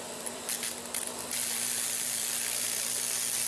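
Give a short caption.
High-voltage arc from a microwave oven transformer: crackling snaps over a steady hum.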